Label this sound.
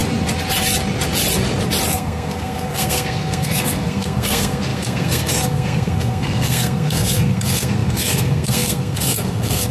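peeler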